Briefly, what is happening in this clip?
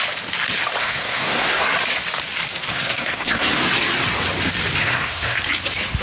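Asian elephants walking along a muddy track, their heavy footsteps squelching and slapping in wet mud.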